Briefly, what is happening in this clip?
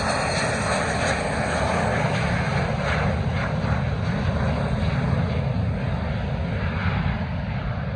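Cessna Citation CJ4's twin Williams FJ44-4A turbofans spooling up to takeoff power.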